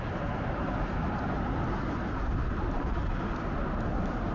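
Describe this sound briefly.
Road traffic on a busy city avenue: cars passing in a steady wash of engine and tyre noise with a low rumble underneath.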